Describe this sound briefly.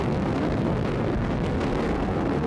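Steady wind rush over the microphone, with the drone of a Honda CBR sport bike's engine underneath, while riding at a steady speed.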